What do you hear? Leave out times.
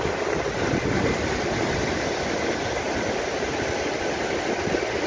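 Wind blowing across the microphone: a steady rushing and buffeting noise, heaviest in the low range, with no distinct events.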